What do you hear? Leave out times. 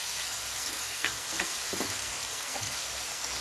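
Raw chicken pieces and onions sizzling in hot oil in a non-stick pan, stirred with a wooden spatula that now and then scrapes and knocks against the pan.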